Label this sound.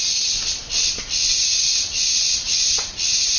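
insect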